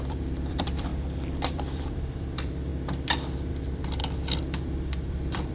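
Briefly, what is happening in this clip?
Hand snips cutting a corrugated PVC roofing panel: a string of sharp, irregular snipping clicks as the jaws close again and again.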